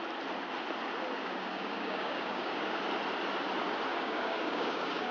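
Steady rushing and splashing of floodwater churned up by a car driving through a flooded street.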